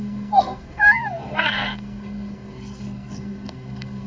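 A high animal call, twice, about half a second to one and a half seconds in: a short rising cry, then a longer one that rises and falls, followed by a brief breathy noise. A steady low hum runs underneath.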